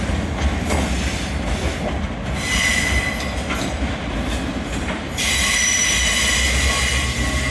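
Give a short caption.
Freight train of tank cars and hopper cars rolling past: steady rumble of the wheels with repeated clicks over the rail joints.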